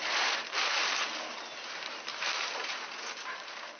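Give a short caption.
Rustling, shuffling and knocking as belongings and a cloth tote bag are handled and packed into a wire shopping cart, with scattered sharp clicks.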